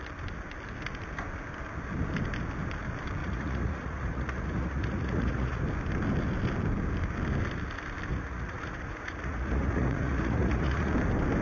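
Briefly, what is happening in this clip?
Wind buffeting the microphone of a bike-mounted camera over the rumble of mountain-bike tyres rolling on tarmac.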